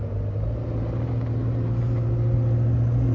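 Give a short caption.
CAT 262C skid steer loader's diesel engine running as it drives and works the loader, its pitch stepping up and down.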